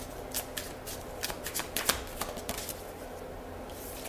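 A deck of oracle cards being shuffled and handled in the hands: a quick run of light, irregular card clicks and flicks that stops a little before three seconds in.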